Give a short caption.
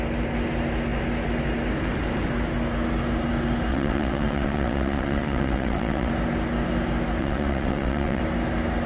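Metrolink diesel locomotive running with a loud, steady drone.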